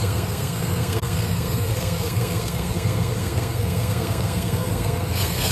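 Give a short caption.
A wok of tofu and hibiscus flowers bubbling on the stove, over a steady low kitchen rumble.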